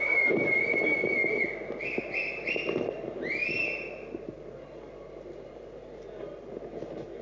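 A person whistling loudly: one long steady whistle lasting about two seconds, then three short whistles stepping up in pitch and a final upward-swooping whistle about three and a half seconds in. A few sharp taps sound underneath.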